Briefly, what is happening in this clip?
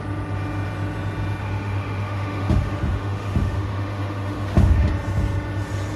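Electric drive of an automated pond roof running as the roof lowers: a steady motor hum.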